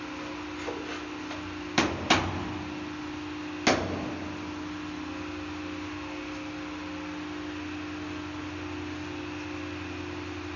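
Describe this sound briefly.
Sharp knocks as ceramic wall tiles are tapped into place.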